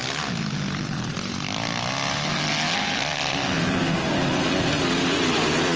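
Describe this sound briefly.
Several 230cc dirt-bike engines racing, revving up and down with pitch rising and falling through throttle and gear changes.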